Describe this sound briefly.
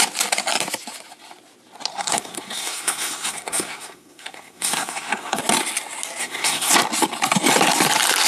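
A cardboard Funko blind box being torn open in short bursts.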